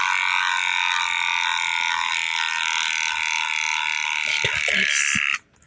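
Electric hair clippers buzzing steadily as they trim a baby monkey's fur, then switched off about five and a half seconds in, with a few light clicks just before they stop.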